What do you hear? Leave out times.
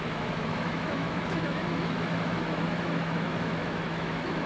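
Diesel engines of heavy loaded MAN tipper trucks running at low revs: a steady low hum over a broad roar.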